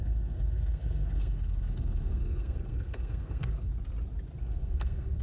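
Car on the move: a steady low engine and road rumble, with a few short clicks in the second half.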